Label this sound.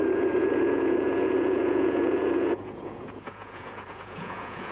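steam whistle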